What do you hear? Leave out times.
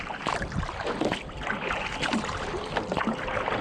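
Water washing along a kayak's hull as it moves through calm river water, with frequent short splashes and drips from paddle strokes.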